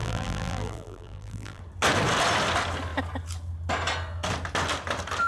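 Tall stacks of plastic crates collapsing: a low hum, then a loud crash about one and a half seconds in as the crates tumble down, followed by scattered knocks of crates and fruit landing. A steady high beep starts near the end.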